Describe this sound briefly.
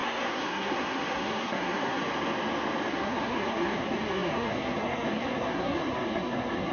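DB Class 612 diesel multiple unit's diesel engines running under power as it pulls out and draws away, a steady engine sound with many level tones.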